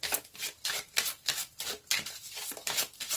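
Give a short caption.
Wisdom of Avalon oracle cards being shuffled by hand.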